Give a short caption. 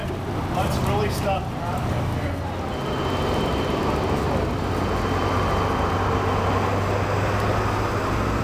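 Street traffic noise, with vehicles running close by and indistinct voices.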